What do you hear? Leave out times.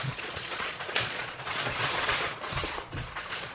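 Clear plastic wrapping crinkling and rustling in irregular bursts as it is pulled off a small telescope.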